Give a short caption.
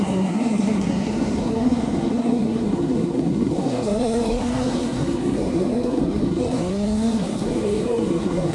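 Engines running.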